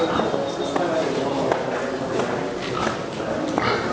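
Indistinct talking from people in the background, not loud or clear enough to make out words.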